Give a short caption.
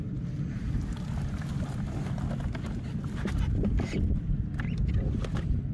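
A burlap sack of bait fish (mackerel and jacksmelt) being emptied into a plastic cooler: the sack rustles and scrapes, and fish slide and thud into the bin.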